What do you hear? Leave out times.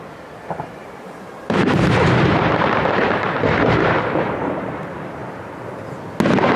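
Aerial firework shells bursting in a professional display.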